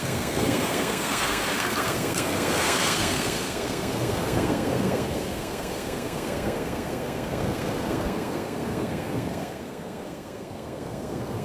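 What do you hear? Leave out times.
Heavy storm surf: waves breaking and washing up the beach, swelling louder in repeated surges, with wind buffeting the microphone.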